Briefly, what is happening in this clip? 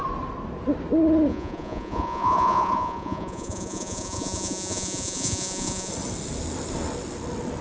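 Owl calls: repeated wavering calls at one fairly high pitch.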